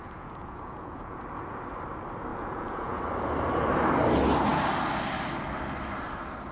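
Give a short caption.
Road traffic on a wet road.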